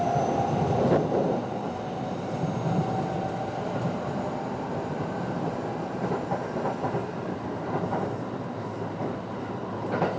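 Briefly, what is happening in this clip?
Kintetsu 9020 series electric train running, its Mitsubishi IGBT-VVVF inverter and traction motors whining in thin tones that rise slowly in pitch as it gathers speed. Steady wheel and rail noise runs underneath, with a few sharp clacks over rail joints.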